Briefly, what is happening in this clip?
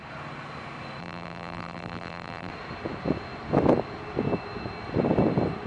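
Twin EMD WDG4 diesel locomotives, with turbocharged EMD 710 engines, running as they approach slowly: a steady engine hum under a high turbocharger whine.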